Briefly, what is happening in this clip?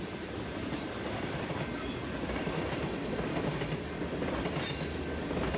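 Freight cars of a long train rolling past on a curve: a steady rumble of steel wheels on rail, with high-pitched wheel squeal coming and going and scattered clicks from the wheels.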